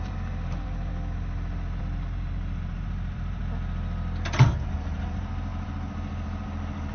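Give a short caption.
Compact tractor engine running steadily under load as it tows a wooden shed by a chain.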